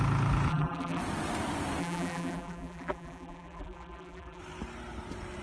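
Farm tractor's diesel engine idling with a steady low hum, cut off abruptly about half a second in. It is followed by a softer, even rushing noise that fades down midway, with a single sharp click about two and a half seconds in.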